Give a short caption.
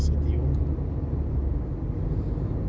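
Car engine and road noise heard from inside the cabin while driving.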